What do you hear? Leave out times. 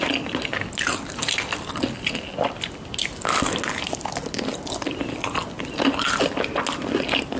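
Close-up eating sounds: a person biting and chewing a breaded fried mozzarella stick and cheesy pan pizza, with crunching and many irregular crisp mouth clicks.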